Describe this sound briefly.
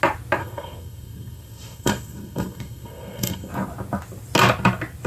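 Scattered light clicks and knocks of a braided paracord sling and its metal sling swivel being handled.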